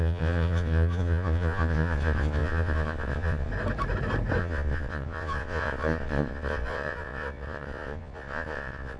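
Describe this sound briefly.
ATV engine running hard under load on a rough dirt trail.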